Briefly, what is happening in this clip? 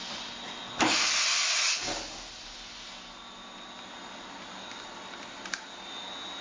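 Doosan MV6030 vertical machining center running with a steady hum and a thin high whine.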